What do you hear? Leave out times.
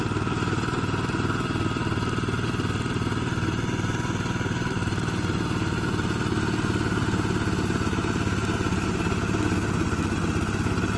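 Engine of a circa-1970 Gravely walk-behind tractor running steadily while its front-mounted brush hog spins its stacked rotary blades through brush and tall grass.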